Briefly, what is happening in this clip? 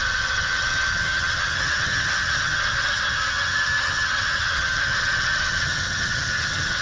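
WLToys V262 quadcopter's motors and propellers whining, heard from the camera on the drone, starting abruptly at lift-off and wavering slightly in pitch as the throttle changes.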